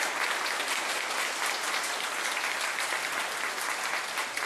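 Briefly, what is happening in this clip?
Audience applause: dense, even clapping that breaks out at once and holds steady throughout.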